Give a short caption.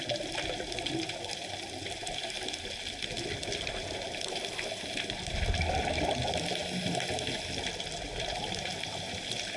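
Scuba diver breathing underwater through a regulator.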